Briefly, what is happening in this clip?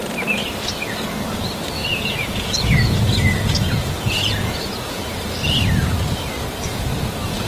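Birds chirping and whistling in the bush: many short, high calls overlapping.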